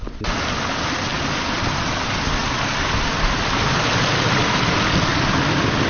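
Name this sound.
stream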